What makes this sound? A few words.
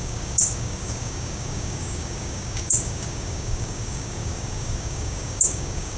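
bird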